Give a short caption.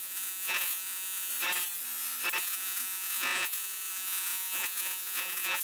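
Bench grinder motor running with a steady hum while a beryllium copper ball peen hammer head is ground on its wheel.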